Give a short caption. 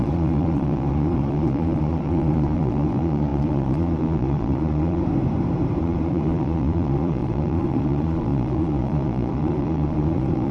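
Steady in-flight cabin drone of a Boeing 737, heard from a forward window seat: engine and airflow noise with a constant low hum, unchanging throughout.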